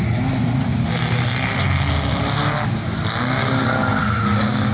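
Several stock-car engines running and revving together as the cars race backwards around a paved short oval, their pitch shifting as they speed up and ease off.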